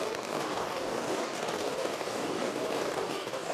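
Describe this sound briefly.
Fireworks display: a dense, continuous crackling of many bursts going off together, steady and loud throughout.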